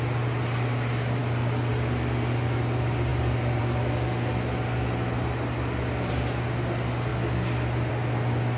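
Ceiling exhaust fan running with a steady low hum.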